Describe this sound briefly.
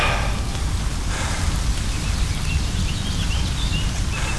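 Steady low outdoor rumble, as of wind on the microphone.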